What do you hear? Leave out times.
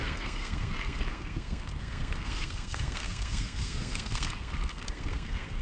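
Wind buffeting the microphone of a camera on a mountain bike riding fast over a dirt singletrack, over the steady rumble of knobby tyres on the dirt and small rattles and ticks from the bike on the rough ground.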